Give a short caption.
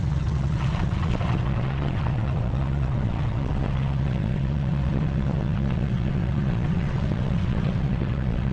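Chevrolet small-block 350 V8 running steadily at idle.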